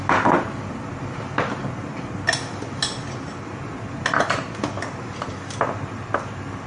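A metal spoon clinking irregularly against a ceramic bowl while coconut milk is stirred with salt.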